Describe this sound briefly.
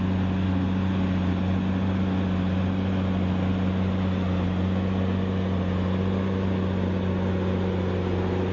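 Claas Xerion 3800 tractor engine running at a steady speed, with a steady high whine above the engine note.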